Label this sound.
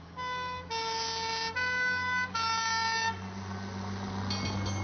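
fire engine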